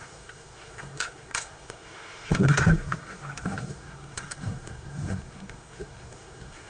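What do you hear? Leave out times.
Scattered clicks and knocks of a multimeter and its test leads being handled in a wooden record-player cabinet.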